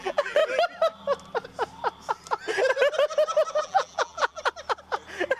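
A man and a woman laughing hard together, a quick, unbroken run of short laughs.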